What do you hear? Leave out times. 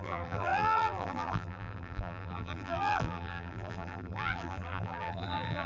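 Players and spectators shouting across an outdoor football pitch during open play.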